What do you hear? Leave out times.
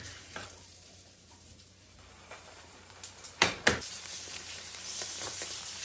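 Food sizzling in a frying pan.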